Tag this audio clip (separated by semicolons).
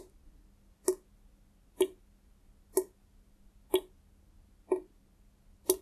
bathroom; drip; drop; faucet; sink; water